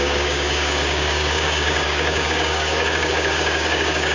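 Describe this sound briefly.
Small two-stroke Poulan Pro leaf-blower engine running on nitromethane RC car fuel, holding a steady speed.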